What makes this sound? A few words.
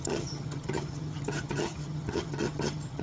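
pencil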